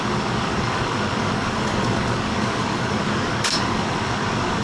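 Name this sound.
machine hum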